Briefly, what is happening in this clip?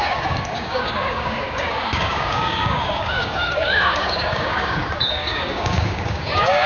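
Indoor volleyball play: the ball is struck again and again in serves, passes and hits, sharp smacks scattered through. Behind them, players and spectators call out.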